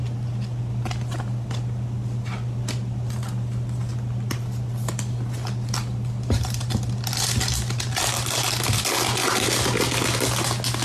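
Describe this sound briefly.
Foil wrapper of a trading-card pack torn open and crinkled: faint scattered ticks of handling.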